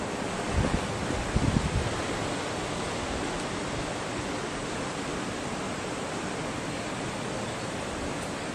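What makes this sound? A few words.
background noise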